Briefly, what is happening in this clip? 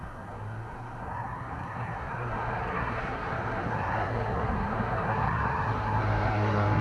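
Road traffic going by.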